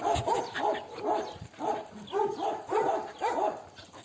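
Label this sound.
dog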